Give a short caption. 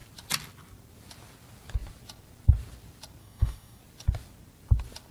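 Two small clicks as an object is handled and set down on a table.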